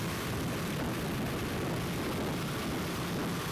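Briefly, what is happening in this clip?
Honda Win motorcycle engine running steadily while riding in traffic, with loud wind and road noise on the microphone.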